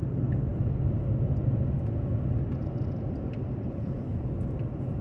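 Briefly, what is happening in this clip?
Steady road and engine rumble of a car travelling on a highway, swelling slightly at times.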